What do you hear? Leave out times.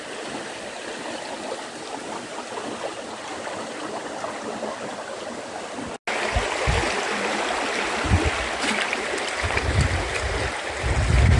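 Shallow creek running over stones and gravel, a steady watery hiss.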